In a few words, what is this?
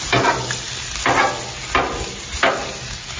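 griddle frying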